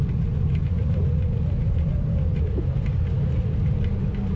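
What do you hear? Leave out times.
Wind buffeting the microphone of a wrist-mounted action camera on a moving bicycle: a loud, steady low rumble, with faint scattered ticks.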